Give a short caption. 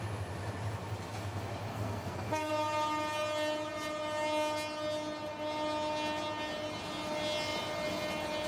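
Passenger train coaches running past, wheels clattering on the rails.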